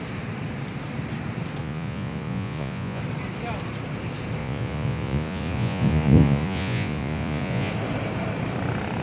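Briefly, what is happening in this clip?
Wind buffeting the microphone in irregular gusts, with faint, indistinct voices in the background.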